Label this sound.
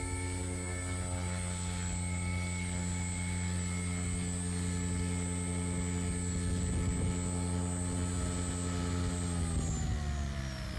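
RC helicopter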